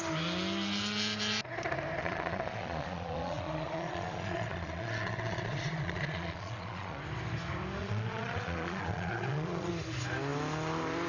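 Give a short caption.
Drift cars' engines revving hard and dropping back again and again, with their tyres squealing as the cars slide sideways through the corners.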